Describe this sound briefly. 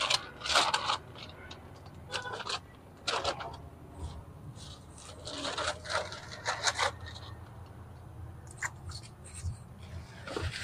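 Irregular rustling, crinkling and scraping of cardboard, paper and plastic bags being shifted and pulled by hand inside a dumpster, over a low steady hum.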